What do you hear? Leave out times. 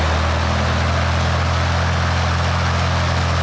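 Lancair Legacy's Continental IO-550 six-cylinder engine and propeller running on the ground at a steady low rpm.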